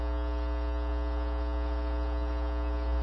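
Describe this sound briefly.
Low, steady electrical mains hum with a buzz of many steady overtones, unchanging throughout.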